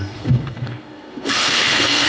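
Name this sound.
water tap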